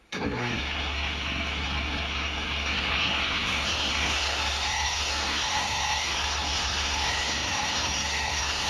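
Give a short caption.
Cabinet table saw running.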